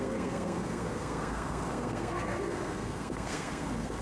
San Michele Church, Pavia, Italy - 02 - October, Sunday 8PM, dusk, 18C, small groups of people passing by
Same day as before, some hours later. Comfortable evening and nice climate to walk around. Few people passing by, some stopping and admiring the monument.
October 2012